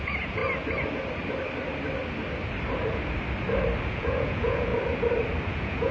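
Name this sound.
lapwing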